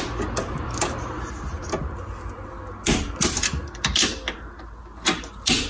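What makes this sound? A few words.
torque screwdriver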